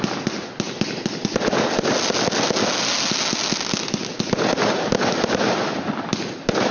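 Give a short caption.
Lesli 'Blue Lion King' firework battery (cake) firing shot after shot.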